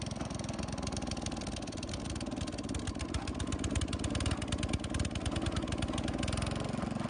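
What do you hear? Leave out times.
Wheel Horse lawn tractor's engine running steadily under way, heard from the driver's seat.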